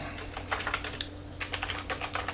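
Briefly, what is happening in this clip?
Typing on a computer keyboard: several quick runs of keystrokes with short pauses between them.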